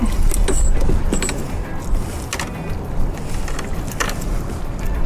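Scattered sharp clicks and light rattles from hands handling a landing net with a fish in it, over a constant low rumble.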